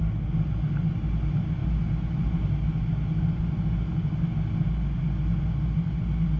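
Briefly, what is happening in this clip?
Piper Pawnee PA-25-235's Lycoming O-540 six-cylinder engine and propeller running steadily in flight, heard from inside the cockpit as a constant drone that does not change.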